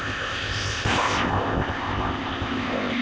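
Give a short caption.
Road traffic heard from a moving vehicle: a steady low rumble of engines and tyres.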